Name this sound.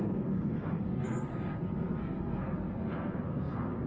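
jet engine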